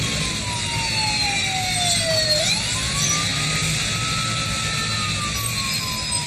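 An emergency vehicle's siren wailing in slow sweeps: it falls for a couple of seconds, swings back up quickly and falls again. Underneath runs a steady low rumble of city traffic.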